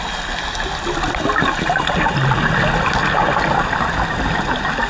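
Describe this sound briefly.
Underwater bubbling and hiss of scuba breathing.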